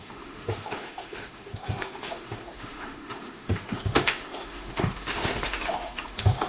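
Dogs rummaging among plastic-wrapped treat packets and plush toys on a tatami mat: scattered rustles, paw taps and small knocks at irregular intervals.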